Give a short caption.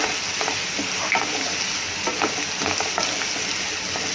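Chopped onions, shallots and garlic sizzling in hot oil in a nonstick pan while a wooden spatula stirs them, with frequent light knocks and scrapes of the spatula against the pan.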